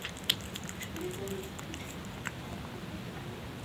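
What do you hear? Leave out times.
A cat eating from a plate.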